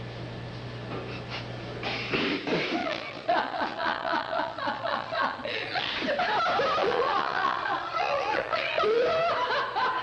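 A low steady hum for the first two and a half seconds, then several people laughing, men and women together, in short, broken bursts.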